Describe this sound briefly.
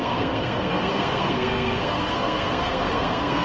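Onboard sound of a 410 sprint car's 410-cubic-inch V8 running hard at racing speed, its pitch rising and falling through the laps.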